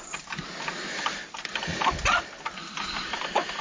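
Chickens moving about a run: scattered small taps and scratches, with a few faint short clucks near the end.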